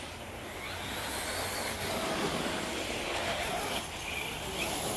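Electric RC cars running fast over leaf-covered ground: a motor whine with tyres churning through leaves, loudest about two to three seconds in as one car passes close by.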